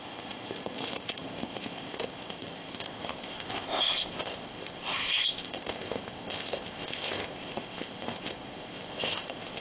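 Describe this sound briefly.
Birds pecking at scattered seed: a dense, irregular patter of small taps and clicks.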